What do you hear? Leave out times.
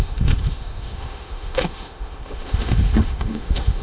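A knife filleting a snapper on a wooden table: scattered cutting and scraping through flesh and rib bones, with a few sharp clicks and taps of the blade, over a low rumble.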